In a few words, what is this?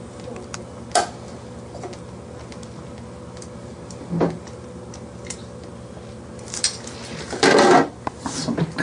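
tongs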